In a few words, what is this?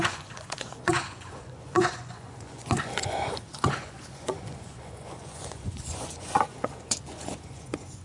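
hammer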